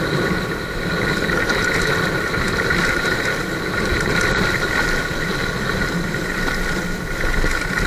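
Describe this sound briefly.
Mountain bike rolling fast downhill on a dirt and leaf-litter trail: continuous tyre noise and rattling over the rough ground, with a steady high whine held throughout and small clicks and knocks.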